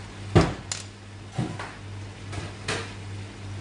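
Kitchen utensils knocking and clinking against a stainless steel pot of broccoli and potato cubes: about five separate knocks, the loudest about half a second in.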